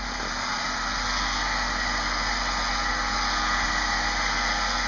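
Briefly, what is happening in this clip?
Recon 10.5K electric winch pulling in under load.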